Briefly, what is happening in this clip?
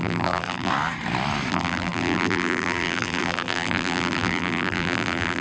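Motocross bike engines racing, revving up and down in overlapping rises and falls as the bikes take jumps and corners.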